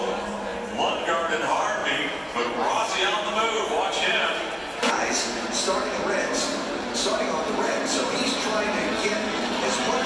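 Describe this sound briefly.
Race-track grandstand sound: IndyCar engines on the circuit mixed with spectator chatter.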